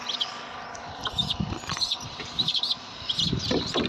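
Small birds chirping in short, high, repeated calls, with a few soft knocks near the middle and toward the end.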